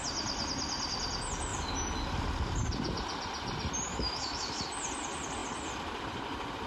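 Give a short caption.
Class 150 Sprinter diesel multiple unit running on its underfloor diesel engines, a steady low rumble as the train moves slowly along the platform.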